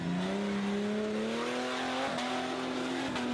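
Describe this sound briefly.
Off-road buggy engine revving hard on a steep rock climb and held at high revs while the tyres spin and throw up dust.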